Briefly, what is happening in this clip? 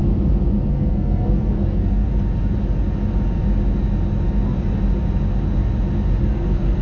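Airbus A321LR jet engine and airflow noise heard inside the passenger cabin during takeoff: a steady, loud low rumble with faint, even whining tones above it.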